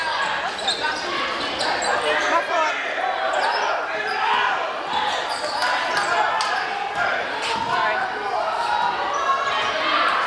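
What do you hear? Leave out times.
Live basketball game sound in a gymnasium: many voices from crowd and players talking and shouting at once, with a basketball bouncing on the hardwood court and short sharp knocks throughout.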